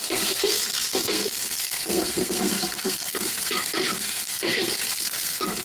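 Young ginger slices sizzling in hot black sesame oil in a wok as they fry until fragrant, with a spatula stirring and scraping in irregular clicks over the steady hiss of the oil.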